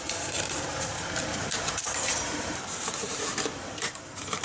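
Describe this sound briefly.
Light plastic clicks and faint rubbing as a 2.5-inch Crucial SSD in a black mounting frame is handled, turned over and set into a laptop's drive bay. There are several scattered sharp clicks.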